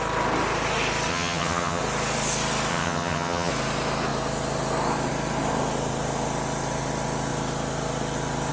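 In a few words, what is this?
pressure washer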